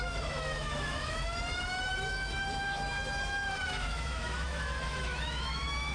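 A siren-like wailing tone, its pitch sliding down, back up and down again before holding steady near the end, over the steady low rumble of idling WWII jeep engines.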